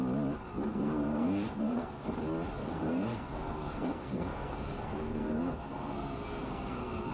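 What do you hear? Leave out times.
Motorcycle engine under way, revving up and dropping back again and again as it accelerates and shifts.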